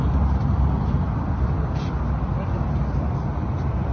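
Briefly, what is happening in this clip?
A steady, low rumbling background noise with no distinct events.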